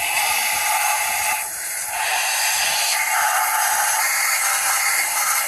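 Compressed-air solvent spray gun hissing as it washes down a cylinder head, the hiss dipping briefly about one and a half seconds in.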